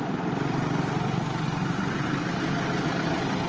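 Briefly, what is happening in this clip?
Low, continuous motor rumble that swells and fades several times, typical of passing vehicles, with indistinct voices.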